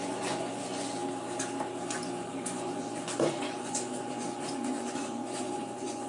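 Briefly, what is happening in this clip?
Pizza dough being kneaded by hand on a granite countertop: soft pressing and squishing of the dough.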